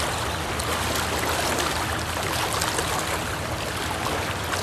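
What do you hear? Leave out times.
Small wind-driven waves lapping and splashing against a rocky shoreline, a steady wash of water.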